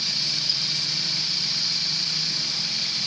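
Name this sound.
excavator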